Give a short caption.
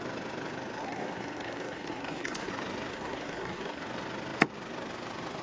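The Mitsubishi Pajero's 2.8-litre turbo-diesel engine idling steadily, with a few sharp clicks on top.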